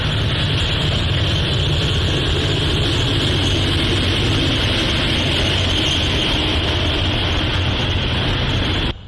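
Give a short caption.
Norfolk Southern diesel locomotive passing on the main line, a loud steady rush of engine and wheel noise.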